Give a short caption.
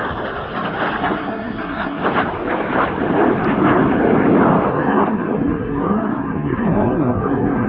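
Small jet aircraft flying a display pass overhead.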